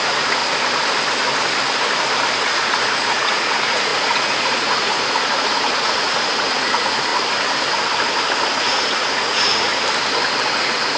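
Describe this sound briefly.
Creek water running steadily over and between rocks.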